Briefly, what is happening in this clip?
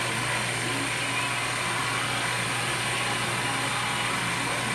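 Tire-shaving (truing) machine running steadily, turning a dually truck tire against its cutter to shave the tread: a constant motor hum with a steady hiss above it.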